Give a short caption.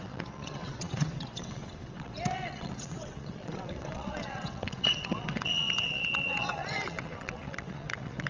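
Small-sided football match on a hard outdoor pitch: players shouting to each other and the ball being kicked several times.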